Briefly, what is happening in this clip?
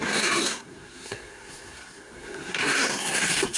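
Handling noise from fingers moving over components on a circuit board.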